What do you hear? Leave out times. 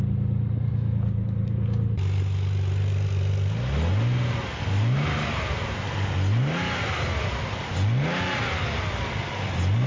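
Freshly rebuilt Nissan VG30 twin-turbo V6 in a 300ZX running.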